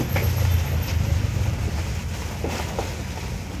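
Used sneakers being tossed onto a heap of shoes, giving a few soft knocks and thuds over a steady low rumble.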